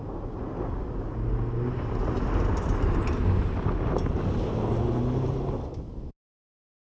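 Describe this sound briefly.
Small sedan driven hard on a dirt course. The engine fades as the car goes away.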